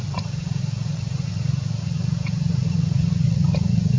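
A motor engine running steadily as a low hum, growing louder toward the end, with a few faint ticks over it.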